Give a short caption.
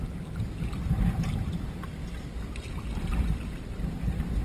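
Kayak paddle strokes dipping and splashing in calm sea water, with wind buffeting the microphone in a low rumble.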